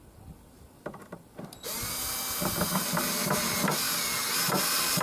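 Guild cordless drill-driver starting up about two seconds in and running steadily as it drives a screw into timber, with sharp clicks about twice a second over the motor.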